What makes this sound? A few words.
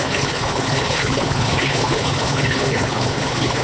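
stream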